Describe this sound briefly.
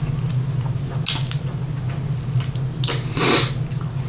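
Close-miked eating: chewing and mouth noises with scattered sharp clicks.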